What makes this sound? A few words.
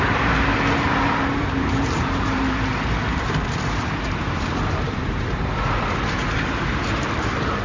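ambient noise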